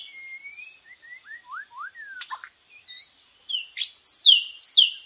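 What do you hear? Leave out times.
White-rumped shama singing: a varied run of clear whistles and gliding notes mixed with rapid buzzy trills, in phrases broken by short pauses.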